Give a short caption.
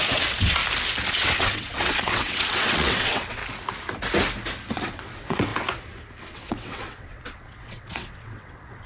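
Bubble wrap crinkling and rustling as it is handled and pulled off a boxed album, with a few sharp snaps.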